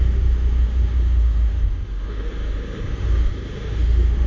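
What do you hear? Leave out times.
Enduro motorcycle running under way, its engine note rising and falling, under a heavy low rumble.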